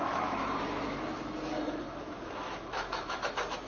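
Sheet of paper being handled and rustled, with a run of short crisp crackles in the second half.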